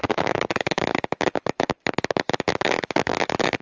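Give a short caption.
A thousand-cracker string (ladi) going off in rapid, irregular cracks.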